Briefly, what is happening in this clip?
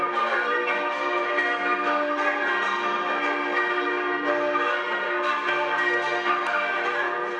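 Several church bells of a Catholic church tower ringing together in a full peal, strikes of different pitches overlapping continuously with no break.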